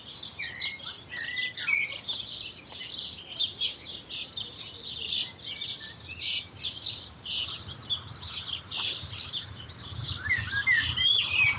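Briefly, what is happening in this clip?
Small birds chirping and singing in the trees, a busy chorus of short, high notes, with a few lower, falling calls now and then.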